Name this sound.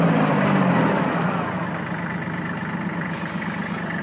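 tractor engine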